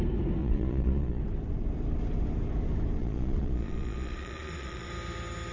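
Steady low rumble of engine and tyre noise heard inside a Ram truck's cab while it drives on a snowy road; the rumble eases somewhat a little past the middle.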